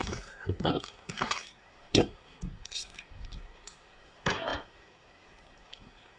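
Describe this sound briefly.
Thick white slime being squeezed out of its plastic cup and pressed and stretched by hand: wet, sticky squelches and crackles in irregular bursts.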